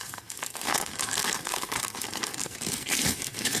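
A toy's packaging crinkled and torn open by hand, an irregular run of crackles and rustles as the toy is worked out of it.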